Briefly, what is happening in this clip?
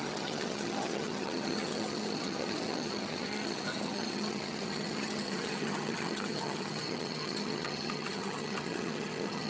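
Cabin noise of an Airbus A320neo rolling along the runway after landing: steady engine and airframe rumble with rattling from the landing gear and a faint steady high whine.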